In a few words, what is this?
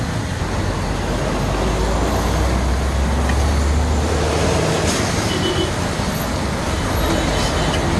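traffic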